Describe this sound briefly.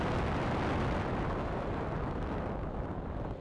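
Airflow buffeting the microphone of a camera on a paraglider in flight.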